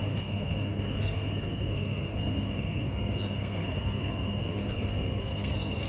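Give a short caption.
Steady night-time outdoor ambience: a constant low hum under a steady high-pitched insect drone, with a few faint clicks.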